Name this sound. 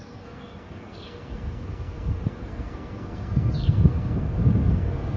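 train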